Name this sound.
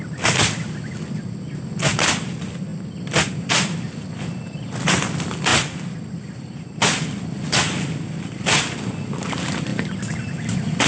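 plant stems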